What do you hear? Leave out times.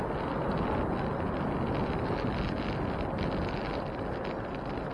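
Wind buffeting the microphone of a camera on a moving bicycle: a steady low rush of wind noise that swells and eases slightly.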